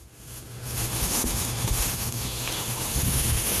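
Plastic trash bags rustling and crinkling as they are handled. The sound is quiet at first and picks up about a second in, with a few light clicks.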